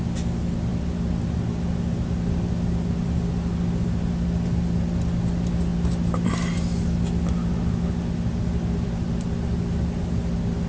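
A steady low hum, with a brief rustling scrape about halfway through.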